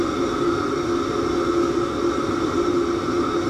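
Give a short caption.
Steady roar and hum of a commercial kitchen stove running under a large wok of beef offal heating in bone broth, with no break or change.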